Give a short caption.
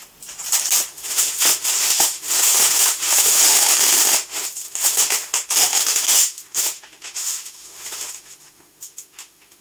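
Clear plastic parcel wrapping and packing tape crinkling and crackling as the parcel is cut and pulled open, with many sharp cracks.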